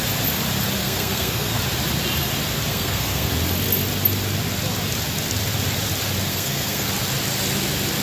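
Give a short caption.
Heavy rain pouring down steadily, with car and motorcycle engines running in slow traffic.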